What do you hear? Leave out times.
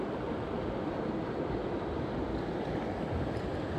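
Fast mountain river rushing steadily over rocks and rapids.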